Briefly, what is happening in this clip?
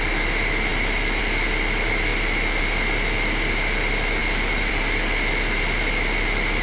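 Cummins ISX15 inline-six diesel engine running steadily with a high whine over its low drone.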